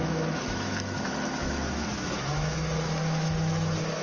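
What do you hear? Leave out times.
Hydraulic excavator's diesel engine running, heard from inside its cab, with a humming tone that drops away and returns a few times as the hydraulics are worked.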